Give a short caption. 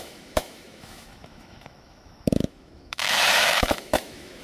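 TSky Thunderstruck 500 g, 30-shot consumer firework cake firing. Irregular sharp bangs and deeper launch thumps are broken by three long stretches of dense crackling.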